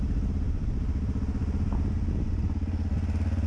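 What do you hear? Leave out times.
Dual-sport motorcycle engine running steadily at low to moderate revs, its note rising and falling a little with the throttle, over the rumble and crunch of tyres on a loose gravel track.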